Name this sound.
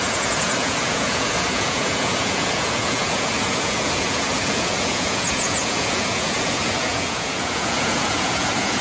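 waterfall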